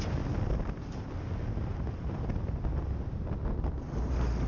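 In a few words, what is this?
motor vehicle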